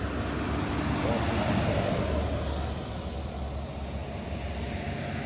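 Buses in a procession going past: steady engine rumble and road noise, easing slightly about two and a half to four and a half seconds in.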